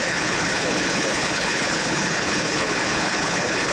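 Steady rushing cockpit noise of an Ilyushin Il-86 airliner in flight: airflow over the flight deck mixed with the hum of its engines, even and unbroken.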